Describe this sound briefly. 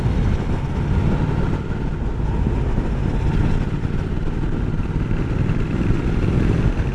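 Triumph parallel-twin motorcycle running on the road, heard from the bike itself, its engine note climbing in pitch several times as it accelerates through the gears.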